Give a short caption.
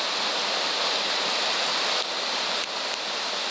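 Steady rush of floodwater running across a road in heavy rain.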